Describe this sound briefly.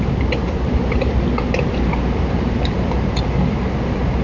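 An opossum chewing food from a dish close to the microphone.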